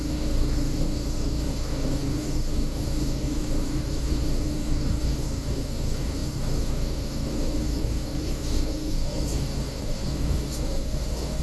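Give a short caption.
City bus engine and road noise heard from inside the passenger cabin while the bus drives along, a steady drone with engine tones.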